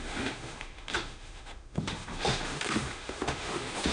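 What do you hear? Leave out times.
A cardboard shipping box being pulled open, with brown packing paper crinkling and rustling in irregular bursts.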